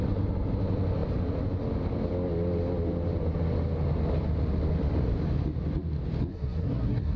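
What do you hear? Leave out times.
Yamaha XJ6's inline-four motorcycle engine running on the move, its pitch rising and falling with the throttle, with wind rushing over the microphone.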